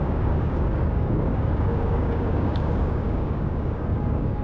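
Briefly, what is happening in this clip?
Steady outdoor background noise with a heavy low rumble that stays even throughout.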